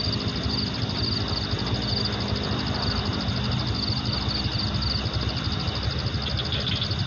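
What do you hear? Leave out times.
Night insects trilling: a high, fast pulsing chirr that comes and goes in spells, over a steady low rumbling noise.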